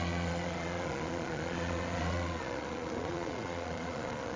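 Kubota DC105X combine harvester's diesel engine running steadily.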